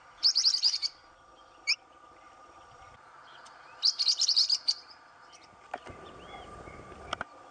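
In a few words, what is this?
parrotlet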